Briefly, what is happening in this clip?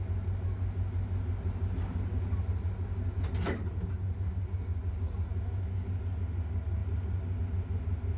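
Twin Cummins LTA50L V16 diesel engines of a locomotive running with a steady low drone, heard close up from the car behind.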